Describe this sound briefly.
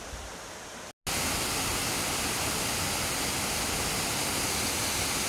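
Waterfall cascade pouring steadily.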